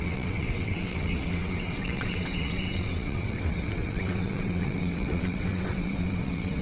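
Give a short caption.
Steady insect chorus of buzzing and chirping.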